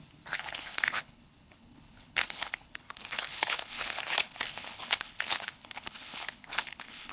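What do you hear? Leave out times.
Glossy plastic pouches of powdered drink mix crinkling as they are picked up and shifted about by hand, in several bouts of rustling with short pauses between.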